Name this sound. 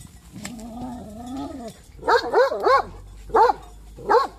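dog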